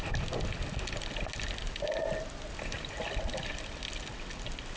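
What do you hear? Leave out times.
Underwater sound through a waterproof camera housing: water gurgling and bubbling, with scattered clicks and crackles and a few short muffled thuds.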